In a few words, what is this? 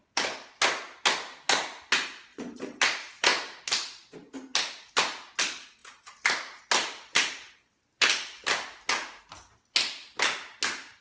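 hand clapping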